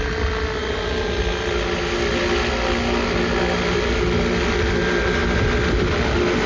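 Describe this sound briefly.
SAB Goblin Mavraken 800-size RC helicopter flying passes overhead.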